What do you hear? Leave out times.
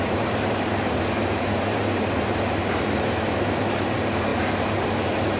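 Tekno Stamap Croymat 12000 croissant machine running.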